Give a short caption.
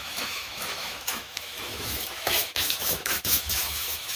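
Crunchy chocolate-dipped biscuit snacks crunching and rustling close to the microphone: an irregular run of crackly clicks and scraping noises.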